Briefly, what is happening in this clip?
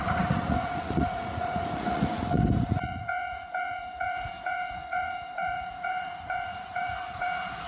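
Japanese level-crossing warning bell ringing while a Kintetsu limited express train passes over the crossing.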